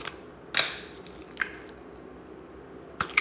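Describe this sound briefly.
Slime squished, pulled and dropped by hand into a tub of mixed slime: sticky, wet squelches and pops that come in scattered bursts with short quiet gaps between them.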